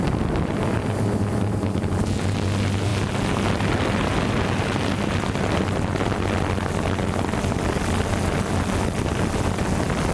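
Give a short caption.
Small aircraft's motors humming steadily, shifting a little in pitch now and then, under heavy wind noise on the onboard microphone.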